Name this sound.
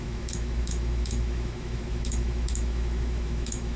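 clicks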